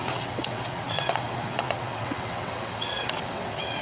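Steady, high-pitched drone of a summer insect chorus, with a few sharp clicks and some faint short chirps over it.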